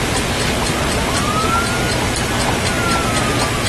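Steady faint ticking, about two ticks a second, in a quiet room. A thin tone rises in pitch partway through and falls again near the end.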